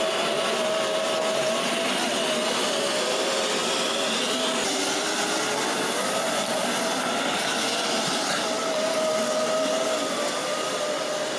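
Ecovacs Deebot robot vacuum running on carpet: a steady whirring with a whine that wavers in pitch, and a few light clicks now and then.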